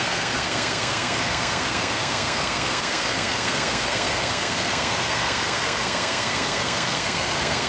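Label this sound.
background noise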